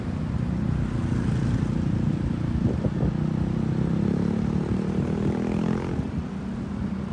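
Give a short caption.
Busy city road traffic: cars and motorbikes passing close by, engine hum and tyre noise on asphalt.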